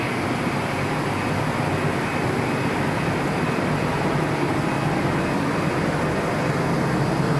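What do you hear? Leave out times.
Commercial popcorn production line machinery running: a steady mechanical noise of motors, fans and a conveyor.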